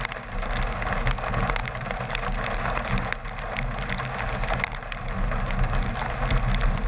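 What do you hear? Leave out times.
Rain hitting a moving car's windshield and body: a dense crackle of drops over a steady low rumble of road and engine.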